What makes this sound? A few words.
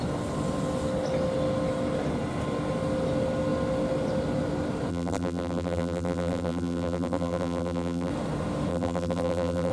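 engine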